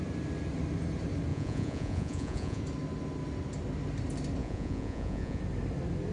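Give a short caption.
LiAZ-5293.60 city bus under way, heard from inside the cabin: its diesel engine and drivetrain running steadily, with faint tones that rise and fall as the bus speeds up and slows.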